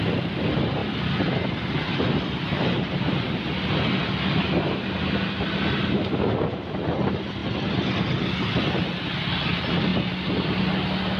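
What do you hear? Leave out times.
A vehicle engine running steadily while moving, with a constant low hum, road rumble and wind buffeting the microphone.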